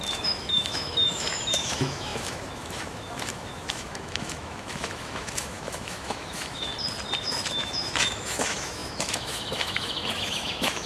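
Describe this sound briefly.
Footsteps crunching along a dirt forest path, with songbirds singing.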